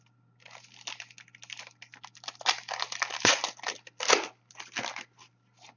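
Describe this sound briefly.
Wrapping being torn off and crinkled and a cardboard trading-card box being opened by hand, in three bursts of tearing and rustling.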